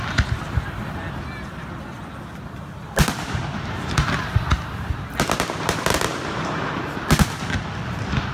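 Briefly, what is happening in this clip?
Fireworks display: aerial shells bursting in loud, irregular bangs, several in quick clusters, over a continuous low rumble.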